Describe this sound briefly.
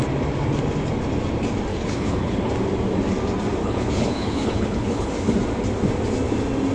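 Inside a Transperth B-series electric train pulling away.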